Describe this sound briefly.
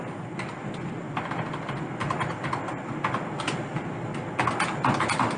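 Typing on a computer keyboard in short bursts of keystrokes with pauses between.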